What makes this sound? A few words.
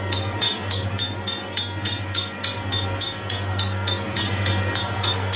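crossing bell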